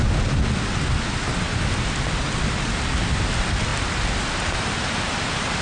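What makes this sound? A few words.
rainstorm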